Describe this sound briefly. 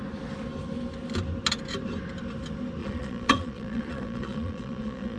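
A few light metallic clicks and taps as a welded steel exhaust crossover pipe is handled and checked for fit under the car.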